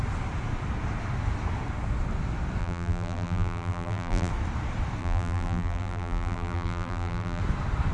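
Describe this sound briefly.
Wind buffeting the camera microphone over open water: a steady low rumble.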